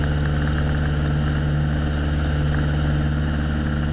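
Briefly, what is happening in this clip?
Piper Colt's four-cylinder Lycoming O-235 engine and propeller droning steadily in flight, heard from a camera mounted out on the wing strut.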